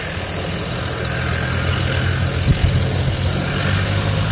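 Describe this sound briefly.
Steady low hum of an idling engine.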